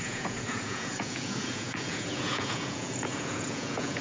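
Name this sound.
insects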